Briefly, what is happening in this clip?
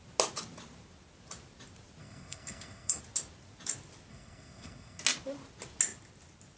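A few scattered small, sharp clicks of the hard plastic Kinder Surprise toy capsule being handled and pried at with the fingers.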